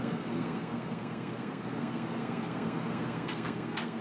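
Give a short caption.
Steady background hum and rumble of machinery and surroundings.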